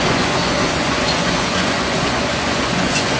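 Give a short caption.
Heavy road-works machinery running steadily with its engine, with short high chirps now and then.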